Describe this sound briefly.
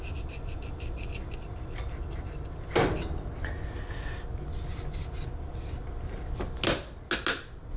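Knife scraping and slicing through a whole blackfin tuna on a plastic cutting board, with soft rubbing and ticking over a low steady hum. Occasional sharp knocks of knife or fish on the board.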